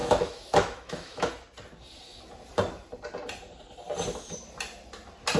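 Lid of an electric pressure cooker being set on the pot and closed, with a series of light clicks and knocks.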